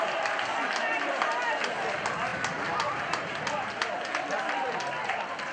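Football stadium crowd: many sharp, irregular hand claps over a mass of voices shouting and calling.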